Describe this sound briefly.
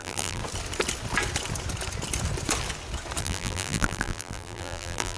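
Mountain bike rolling fast over a rocky dirt singletrack: tyres crunching over dirt and loose stones, with irregular clicks and rattles from the bike as it jolts over the rocks, above a low rumble.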